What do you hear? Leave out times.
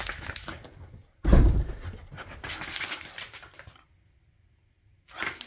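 Siberian husky barking and yipping in short bursts during excited play.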